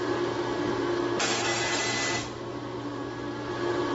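MIG welder tack-welding steel frame tubing: one hissing burst from the arc, about a second long, starting about one and a half seconds in, over a low steady hum.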